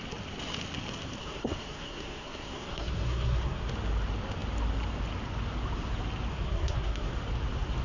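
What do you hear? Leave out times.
Wood fire crackling and fat sizzling under a seasoned duck roasting on a spit: a steady patter with scattered sharp pops.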